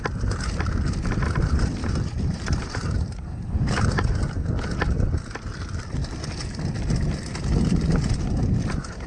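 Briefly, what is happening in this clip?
Mountain bike ridden fast down a dirt trail: a continuous low rumble of tyres on dirt and wind on the microphone, with frequent short rattles and knocks of the bike over bumps.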